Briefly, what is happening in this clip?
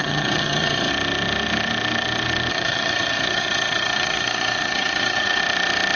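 1929 Meccano steam engine running and driving a Mamod WS1 model workshop's line shafting through belts: a steady mechanical whirr with a high steady tone.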